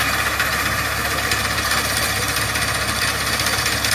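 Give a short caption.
Tractor's diesel engine running steadily, its sound slowly easing a little.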